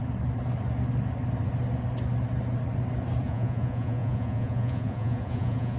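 Steady low hum with a faint hiss of red bell peppers frying in a covered steel pan, and a couple of faint ticks about two and five seconds in.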